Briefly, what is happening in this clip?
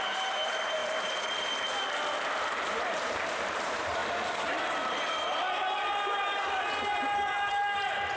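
Futsal game sounds in a large sports hall: the ball being kicked and bouncing on the wooden floor, with players' voices calling out, all echoing in the hall.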